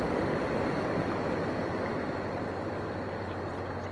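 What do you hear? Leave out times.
Ocean surf washing and sloshing close around the microphone, swelling and easing as the waves pass.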